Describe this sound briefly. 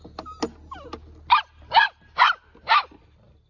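Puppies barking in sharp yips. Softer play sounds come first.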